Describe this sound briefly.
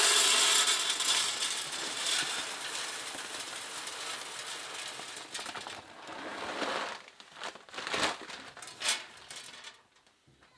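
Championship Blend wood pellets poured from a paper bag into the metal hopper of a Smokey Bandit Lumberjack pellet grill.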